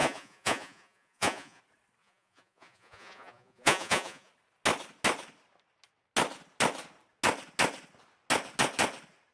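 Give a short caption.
A string of shots from a Glock 34 9mm pistol firing 147-grain ammunition during a timed stage. The shots come mostly in quick pairs, with short pauses between groups as the shooter moves from target to target.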